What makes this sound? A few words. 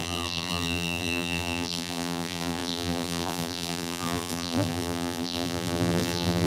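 bird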